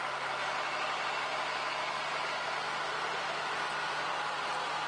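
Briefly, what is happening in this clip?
Steady engine drone of a military vehicle cruising at a constant speed, heard from inside, with road and wind noise over it.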